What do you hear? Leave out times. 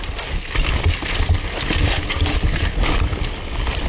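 Mountain bike ridden fast down a dirt trail: wind buffeting the microphone, tyres rumbling over the dirt, and the bike rattling and clunking over bumps and landings, with a few brief quieter gaps.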